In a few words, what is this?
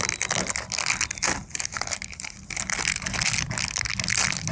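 paper wrapper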